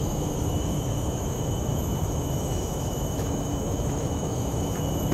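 Steady chorus of tropical forest insects: several high, even tones held together over a low hiss, with a few faint footsteps on the leaf-strewn path near the end.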